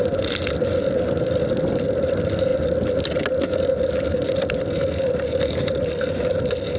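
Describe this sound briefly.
Steady hum and rumble of a moving vehicle, with one constant tone held throughout.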